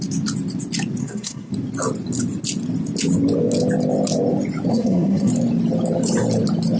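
Crisp cracks and snaps from a blade cutting through a brittle oven-baked sheet of dried fish fillet and seaweed: many sharp, irregular crackles. A low steady hum runs underneath, coming up from about three seconds in.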